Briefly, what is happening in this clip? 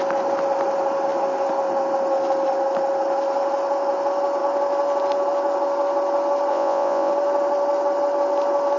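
Schwinn S500 electric scooter's 24-volt, 500-watt motor whining at a steady pitch under way, over a hiss of drive and road noise.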